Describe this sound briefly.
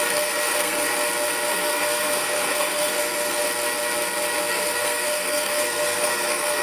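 South Bend Model A lathe running steadily under power while a taper is turned on a nut held on its spindle: an even drone with several constant tones in it.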